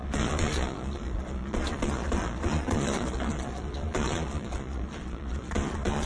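Gloved punches smacking into a hanging heavy bag: sharp, sudden hits in irregular short combinations of two or three, with brief pauses between.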